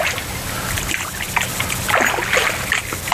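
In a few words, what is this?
fish splashing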